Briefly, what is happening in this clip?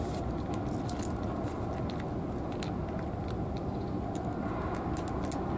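Steady low rumble of road traffic.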